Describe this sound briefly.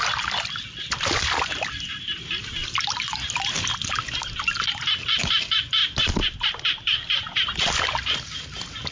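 Hands splashing and sloshing in shallow muddy paddy water at a bamboo plunge fish trap while a fish is grabbed and handled, with several sharp splashes and knocks. Under it runs a faint, fast rhythmic chatter.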